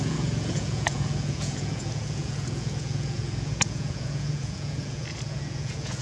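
A steady low motor hum, like an engine running nearby, with a few sharp clicks over it, the loudest just before four seconds in.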